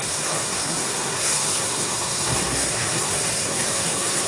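Laser cutting machine running while its head cuts clear acrylic: a steady hiss of air with a low, even hum under it.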